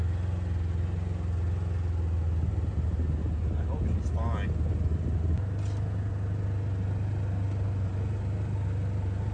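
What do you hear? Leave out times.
Side-by-side utility vehicle's engine running steadily, a continuous low drone.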